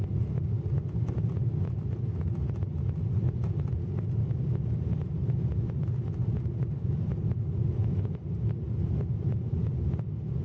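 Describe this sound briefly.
Boeing 777-300ER's GE90-115B engines and runway rumble heard from inside the passenger cabin during the takeoff roll: a deep steady rumble.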